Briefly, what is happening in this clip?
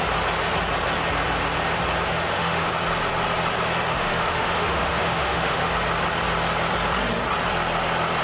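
First-gen Dodge Ram's 12-valve Cummins inline-six diesel idling steadily just after being started.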